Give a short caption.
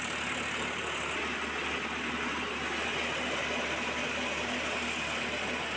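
Tractor diesel engine running steadily at about 1,500 rpm, driving a tractor-powered rice mill, the engine and the milling machinery running together in a steady drone.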